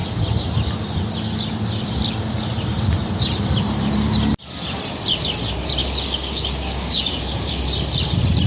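Small birds chirping in quick, short, repeated calls, over a low rumbling background.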